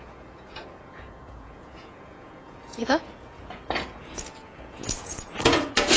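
Kitchenware handled on a countertop: a few light knocks, then a quick run of clinks near the end as a lid is set on the soup pot.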